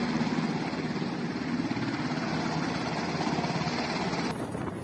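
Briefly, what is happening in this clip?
Military helicopter turbines and main rotor running close by, a loud steady noise.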